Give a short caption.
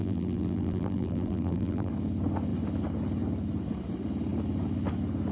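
Motorcycle engine running steadily at cruising speed.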